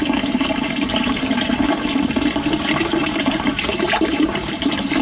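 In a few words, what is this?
water tap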